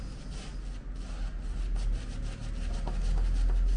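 Shaving brush swishing and rubbing through wet shaving-soap lather on a bearded face, in repeated irregular strokes, over a low rumble.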